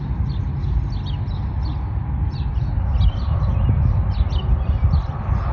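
Small birds chirping in short, repeated calls over a steady low rumble, with a single thump about three seconds in.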